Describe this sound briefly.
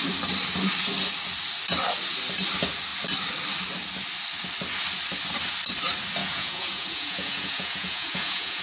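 Chicken pieces frying in a pan, sizzling steadily while a slotted spatula stirs and scrapes them around, with occasional knocks of the spatula against the pan.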